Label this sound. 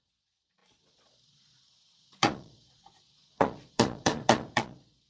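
hammer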